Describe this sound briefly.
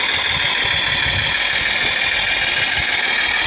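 Recorded diesel engine sound of a Gauge 1 Class 03 shunter model, played by its DigiSound sound card through the locomotive's small onboard speaker. It runs steadily with a thin, pulsing engine beat that has little bass, and fades gradually as the locomotive moves away.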